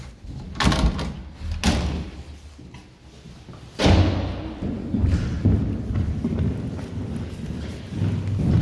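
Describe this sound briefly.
Old lift doors being shut: a few heavy thuds and slams.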